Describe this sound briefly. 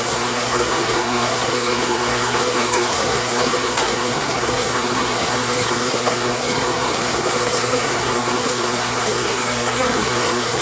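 A running fan gives a steady mechanical hum with a rushing sound, and a couple of faint clicks cut through it.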